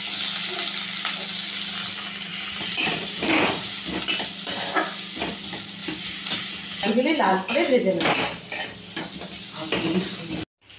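Sliced onions sizzling in hot oil in a steel wok. From about three seconds in, a spatula scrapes and clinks against the metal as they are stirred.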